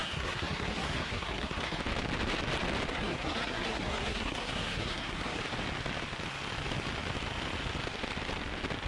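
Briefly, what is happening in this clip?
125cc two-stroke kart engine running hard, loud with wind on the microphone.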